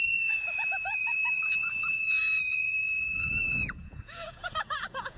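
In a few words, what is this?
scream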